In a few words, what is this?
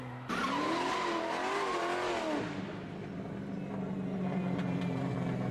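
car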